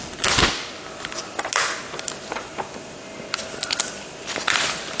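Clear plastic film being torn and pulled off a sealed iPhone 11 Pro box, crinkling in short sharp rustles, with the loudest ones about half a second in, near two seconds and near the end.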